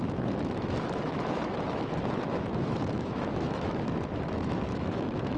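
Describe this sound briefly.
Steady wind noise buffeting the microphone of a moving motorbike, with the bike's engine and road noise running underneath.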